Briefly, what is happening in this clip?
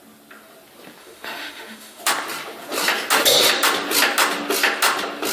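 Economy hit-and-miss stationary engine being turned over by hand with starter fluid, its flywheel spinning.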